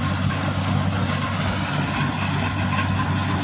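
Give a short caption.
A rice combine harvester running steadily as it cuts ripe rice: a continuous engine drone with a constant low hum.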